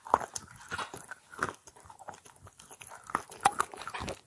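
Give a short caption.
Close-miked biting and chewing of shortbread cookies dipped in a thick paste, with many short, wet mouth clicks.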